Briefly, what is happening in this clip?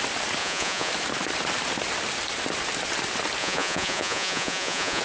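Heavy rain falling on forest foliage.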